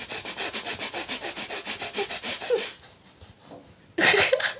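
Rapid snuffling puffs of breath through the nose, about nine a second for some three seconds: a playful imitation of a hedgehog's snuffle. A short, louder vocal burst follows about four seconds in.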